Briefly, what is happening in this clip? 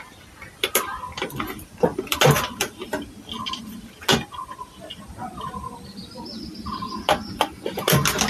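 Irregular sharp clicks and light knocks of a circuit board being unplugged and pulled out of a power amplifier chassis by hand.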